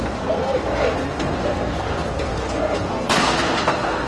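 Starting pistol fired once, a sudden sharp crack about three seconds in that signals the start of a sprint race. Spectators' voices are heard around it.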